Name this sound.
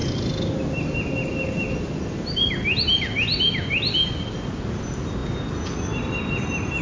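bird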